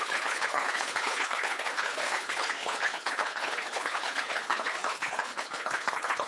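Seated audience applauding, a dense steady clatter of many hands clapping that fades out quickly near the end.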